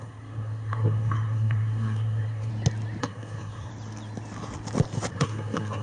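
Football being struck and caught during goalkeeper shot-stopping practice: a few scattered sharp thuds, the loudest about five seconds in, over a steady low hum.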